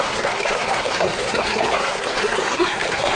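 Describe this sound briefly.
Steady rushing of running water like a stream, even and unbroken, thin with little bass: the masking sound bed of a subliminal audio track.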